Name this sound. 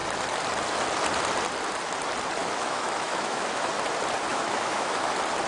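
crowd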